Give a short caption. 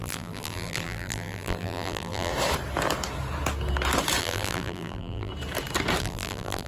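Thin protective plastic film crackling and crinkling as it is peeled off the aluminium back and stand of a new iMac, a rapid irregular run of sharp crackles.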